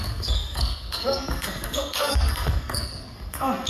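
Table tennis rally: the ball clicking off the bats and the table in quick succession, with a couple of heavy thumps from the players' footwork, one about two seconds in.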